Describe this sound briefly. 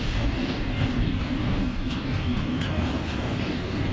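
Union Pacific double-stack intermodal train's well cars rolling past at speed: a steady rumble of steel wheels on rail with scattered clicks and clanks.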